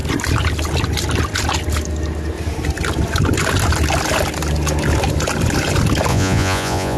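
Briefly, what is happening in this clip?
A lump of dried clay being crumbled by hand into a bucket of muddy water: gritty crunching and crackling as pieces break off, with grit and water trickling and splashing into the water.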